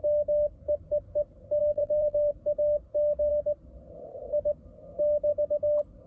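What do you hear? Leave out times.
Morse code (CW) signal heard through an Icom IC-705 transceiver's speaker: a single steady beep keyed in dots and dashes, with band hiss rising in the pauses between words. The incoming station is sending '4 EL YAGI', 'PSE QSL VIA JARL' and the callsign JA1BJT, the closing exchange of the contact.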